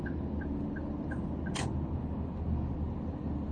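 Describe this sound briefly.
Steady low road and engine rumble of a moving car, heard from inside the cabin.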